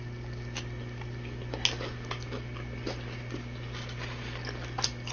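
A person chewing a bite of burger, faint, with a few small soft mouth clicks scattered through.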